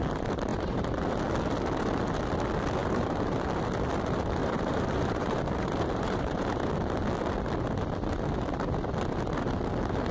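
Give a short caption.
Steady road and wind noise of a car driving at highway speed, heard from the moving car, with wind buffeting the microphone.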